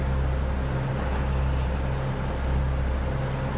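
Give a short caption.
Chao Phraya express boat's engine running steadily under way, a low drone with water rushing along the hull.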